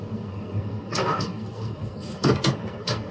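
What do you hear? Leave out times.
Scattered light clicks and knocks of dice and chips being handled on a felt craps table, about seven in all.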